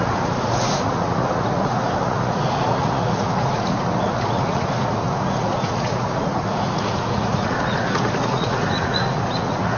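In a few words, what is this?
bird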